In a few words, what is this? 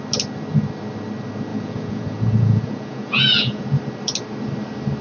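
mouse click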